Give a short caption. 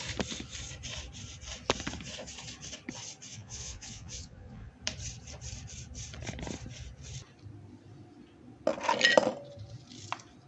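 Small stone pestle tapping and grinding chocolate cookie pieces in a miniature stone mortar.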